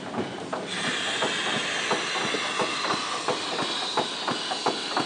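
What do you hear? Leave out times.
Steam locomotive 50 3654-6, a German class 50 2-10-0, rolling slowly past with a quick, regular clicking from its wheels and running gear.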